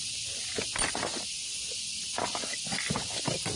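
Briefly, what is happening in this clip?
Sharp, irregular knocks of stone from hand stone-breaking.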